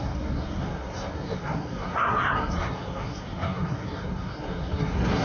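One short, high dog cry about two seconds in, from a pair of American Staffordshire terriers mating. A rushing noise builds near the end.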